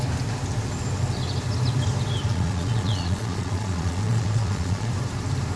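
Beef curry bubbling gently in a pot, over a steady low hum, with a few faint high chirps in the first half.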